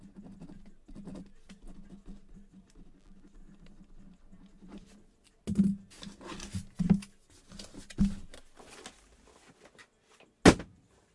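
Handling sounds on a desk as a box is worked over and cleared away: light rustling at first, then a few dull knocks, and one sharp knock near the end.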